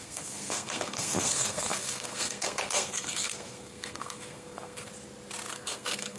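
Small blunt-tipped children's scissors snipping through a folded paper airplane, with short blade clicks and paper crinkling, busiest in the first three seconds and again near the end.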